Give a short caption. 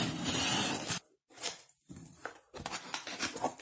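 Cardboard shipping box and Kindle packaging being torn open and handled: tearing, scraping and crinkling of cardboard and paper.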